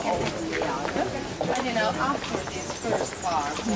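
A group walking on a paved path: scattered clicks of shoes on the pavement under the chatter of several voices.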